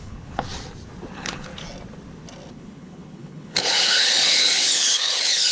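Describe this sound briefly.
Light clicks and knocks as a board is set on the saw.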